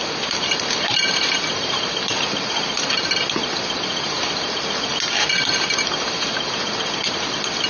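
Scattered light clicks and ticks of a wire whip-finish tool being turned while tying the final knot at a fly's head, over a low steady hiss.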